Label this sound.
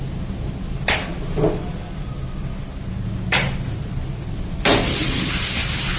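tap water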